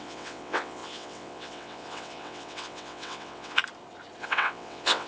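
Light metallic clicks and taps of wrenches on a battery terminal nut and the cable clamp being handled: one click just under a second in, then a handful more from about four seconds on.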